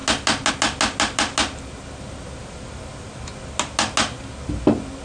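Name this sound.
hammer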